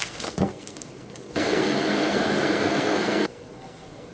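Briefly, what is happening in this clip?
Cubes of butter dropped and shuffled into a glass bowl of chocolate pieces.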